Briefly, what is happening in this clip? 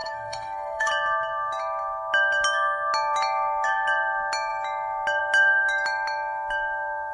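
Chimes ringing.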